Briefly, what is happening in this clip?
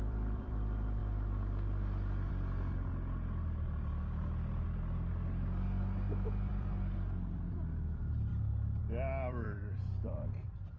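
Gas golf cart engine running steadily under load as the cart ploughs through snow, its pitch rising and falling a little.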